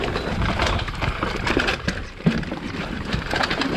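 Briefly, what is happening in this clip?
Mountain bike riding down a dirt forest trail: tyres running over dirt and roots, with constant rattling and clicking from the bike. It starts abruptly with a knock.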